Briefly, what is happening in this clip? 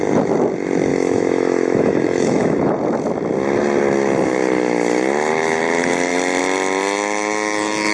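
Twin-cylinder engine of a radio-controlled Extra aerobatic model plane running with its propeller.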